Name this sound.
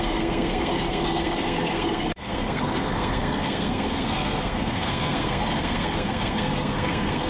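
grill skewers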